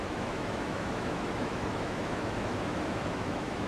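Mountain valley stream running steadily, an even rush of flowing water with no breaks.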